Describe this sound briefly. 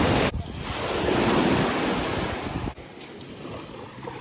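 Wind buffeting the phone's microphone over small waves lapping at the water's edge.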